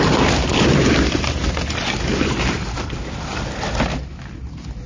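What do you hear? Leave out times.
Dry fallen leaves rustling and crackling as hands and a knife work through leaf litter and soil to dig out a small mushroom.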